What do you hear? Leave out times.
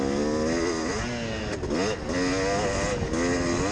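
Yamaha YZ465 two-stroke single-cylinder motocross engine at race pace, heard from on the bike.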